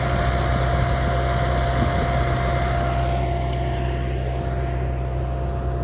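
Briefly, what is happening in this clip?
UTB 650 tractor's diesel engine running steadily under load, pulling an SPC 6 pneumatic corn planter, with a steady whine from the planter's vacuum fan.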